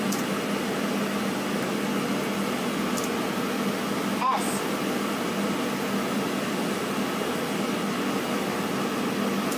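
Steady hiss and low hum of background noise, with a couple of faint, sparse keystrokes on a laptop keyboard. A short pitched chirp sounds about halfway through.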